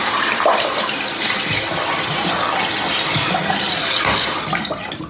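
Bathroom sink tap running steadily while a shaving brush is rinsed of excess lather. The water stops about four and a half seconds in, just after a single sharp knock.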